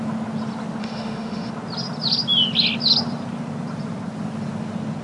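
A small bird gives a short burst of quick, high chirps, about one and a half seconds in and lasting a second and a half, over a steady low hum.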